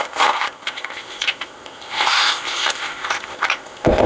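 Small cardboard jewelry box being opened by hand: two sharp clicks close together near the start, a short scraping rustle about halfway through, and a few light taps.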